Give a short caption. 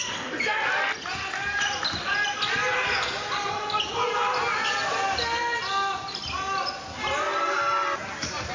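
Live gym sound of a basketball game: a basketball dribbling on a hardwood court, with indistinct voices of players and spectators echoing around the hall.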